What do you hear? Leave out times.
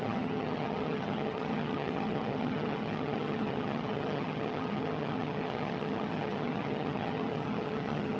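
Steady hum and drone inside a stationary MTR M-Train metro car standing at a platform, with a constant pitched tone over an even noise.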